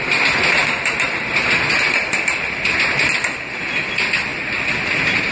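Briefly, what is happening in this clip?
Eight-car R160A subway train running past on an elevated track.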